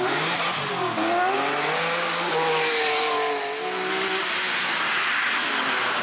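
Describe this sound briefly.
Several rally cars driven flat out on a special stage one after another, engines revving high and dropping back over and over through gear changes.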